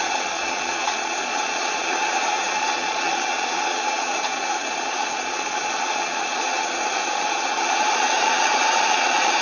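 Gas burner of a model steam boiler's firebox, burning with a steady, loud rushing hiss that gets a little louder about 7.5 seconds in.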